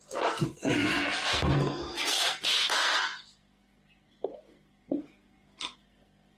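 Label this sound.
substrate pouring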